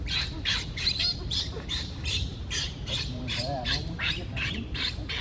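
Baby macaque screaming in distress while its mother pins it to the ground: a rapid run of short, shrill cries, about three a second.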